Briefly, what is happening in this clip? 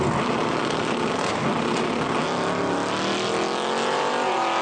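Supercharged big-block V8 of a Mk1 Ford Zephyr drag car, very loud.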